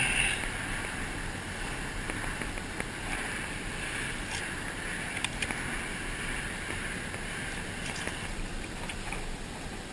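Gentle sloshing and swishing of shallow water as a landed fish is held and moved in it by hand to revive it, over steady wind noise on the microphone. There is a brief louder swish at the very start and a few faint clicks later on.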